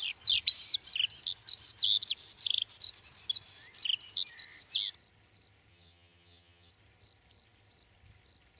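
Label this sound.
cricket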